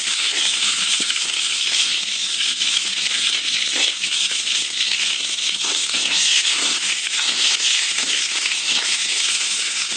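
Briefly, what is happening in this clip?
Whole boiled eggs shallow-frying in a spoonful of hot oil in a nonstick pan: a steady, bright sizzle that starts as the eggs go in and keeps up throughout.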